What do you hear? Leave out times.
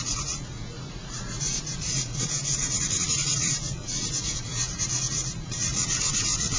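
Charcoal stick scraping and rubbing on drawing paper in irregular shading strokes, over a steady low hum.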